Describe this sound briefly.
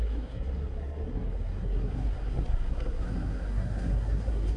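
Steady low rumble of a car's engine and road noise heard from inside the cabin while driving slowly on wet streets. Now and then a swell of tyre hiss comes through.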